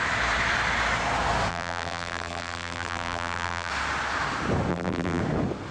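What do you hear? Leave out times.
Jet airliner's engines running on landing approach, mixed with strong wind buffeting the microphone.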